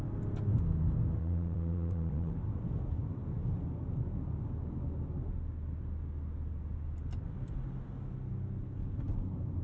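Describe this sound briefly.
Maserati Levante GranSport heard from the driver's seat while driving: the engine's low drone under road and tyre noise.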